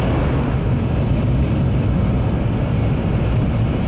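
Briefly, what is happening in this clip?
Interior running noise of a Series N700 Shinkansen at speed in a tunnel: a steady, loud rumble and rush of wheels, track and air.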